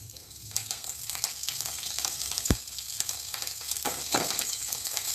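Curry leaves and fresh coriander sizzling and spluttering in hot oil with cumin and mustard seeds in a steel pan, the tempering stage of an Indian curry. The crackle builds within the first second and then keeps going steadily. A single sharp knock comes near the middle.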